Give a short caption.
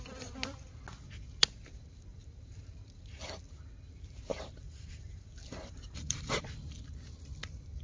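A fly buzzing, with scattered light clicks and knocks of food handling throughout.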